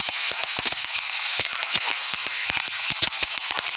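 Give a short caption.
Dense, irregular crackling clicks over a steady hiss.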